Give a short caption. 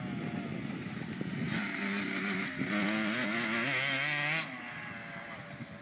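Mini motocross bike's engine revving, its pitch rising and falling again and again as it rides the dirt track.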